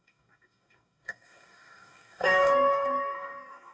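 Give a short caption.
Spiegel 31-day wall clock's rack-and-snail strike being tested while the hands are turned by hand.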